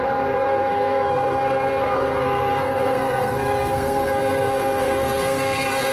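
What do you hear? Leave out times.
Loaded BNSF coal train.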